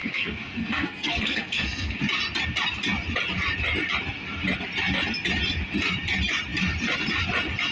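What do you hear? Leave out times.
Pakistan Railways passenger coaches rolling past on the track: a dense, rapid run of wheel clicks and clanks over the rails with a steady high hiss.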